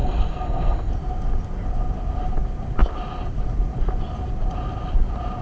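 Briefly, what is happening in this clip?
Wind buffeting the microphone of a camera carried on a galloping racehorse: a loud, uneven low rumble that pulses with the gallop.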